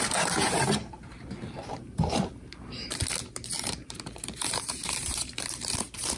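Plastic wrapping on a box of trading cards crinkling and tearing as it is opened by hand, loudest in the first second, then quieter rustles and small clicks of card and packaging being handled.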